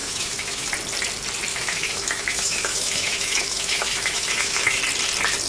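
Batter-dipped bread slices spread with chicken mince shallow-frying in hot oil in a nonstick pan: a steady sizzle with fine crackling, three to four minutes into frying the first side.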